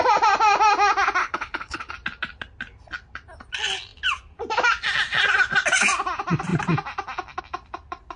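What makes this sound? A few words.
baby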